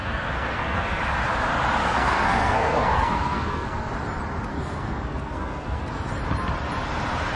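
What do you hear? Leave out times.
Two road vehicles passing one after the other, each a swell of tyre and road noise that builds and fades.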